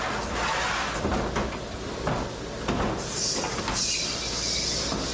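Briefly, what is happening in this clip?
Commercial dish room at work: dishes and trays clattering and knocking over the running rumble and hiss of a dishwashing machine.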